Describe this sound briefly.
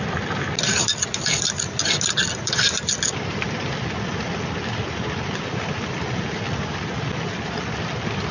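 Steady rushing of a fast river.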